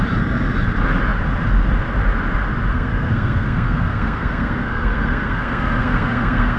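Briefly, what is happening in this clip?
Steady wind rush on a helmet-mounted GoPro in paraglider flight, an even noise with a constant low rumble and no breaks.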